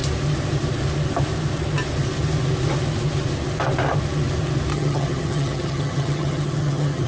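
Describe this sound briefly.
Diced onion and sliced chicken sausage sizzling as they fry in butter in a frying pan, with a few scrapes and taps of a wooden spatula against the pan.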